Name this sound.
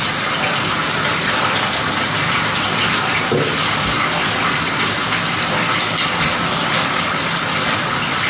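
running water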